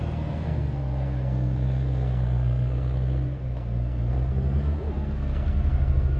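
An engine running steadily with a deep, even hum that grows a little louder in the second half.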